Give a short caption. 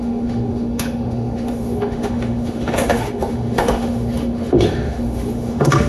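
Scattered light clinks and knocks of a utensil against a saucepan as cream is added to tomato sauce and stirred in, about eight in all.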